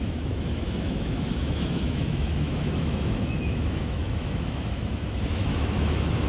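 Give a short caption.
Freight train of auto-rack cars rolling past close by: a steady rumble of steel wheels on the rails.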